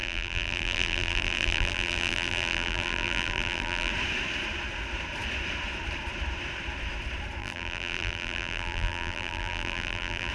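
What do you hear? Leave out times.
Skis running fast over groomed snow: a steady rushing hiss of skis sliding and edging on the packed surface, mixed with wind buffeting the microphone.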